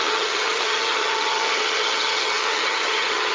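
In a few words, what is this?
vacuum cleaner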